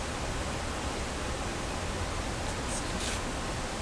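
Rushing river water, a steady, even roar of flowing current and rapids.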